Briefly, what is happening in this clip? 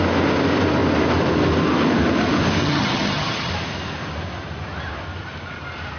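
SheiKra roller coaster train hitting its splashdown pool, throwing up a wall of spray.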